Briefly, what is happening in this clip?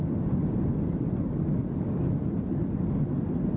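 Steady cabin noise inside an Airbus A321neo climbing after takeoff: an even, deep rush of airflow and the Pratt & Whitney geared turbofan engines at climb power.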